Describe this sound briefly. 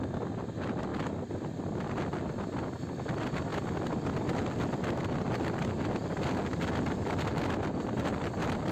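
Steady wind buffeting on the microphone of a Yezdi Adventure motorcycle riding at about 40 to 50 km/h, with the bike's engine and road noise under the wind.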